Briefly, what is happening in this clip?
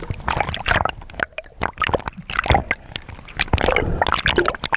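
Water sloshing and gurgling around an underwater action camera, with uneven bubbly crackles and splashes from a freediver's fins kicking near the surface.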